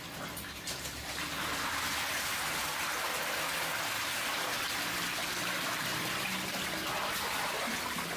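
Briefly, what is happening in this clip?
Water running from a hose into large metal cooking pots, splashing as food is washed by hand in them.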